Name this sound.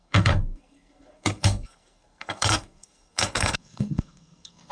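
metal parts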